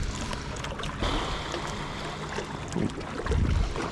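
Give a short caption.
Wind on the microphone and water lapping at rocks.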